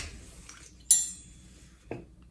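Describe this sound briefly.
Wooden rolling pin rolling out pizza dough on a wooden cutting board: repeated faint rubbing strokes as the pin is pushed back and forth, with a few sharp knocks now and then.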